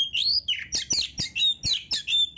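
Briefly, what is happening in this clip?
Oriental magpie-robin (kacer) singing loudly.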